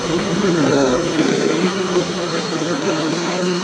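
Vertical milling machine's spindle motor running with a steady hum.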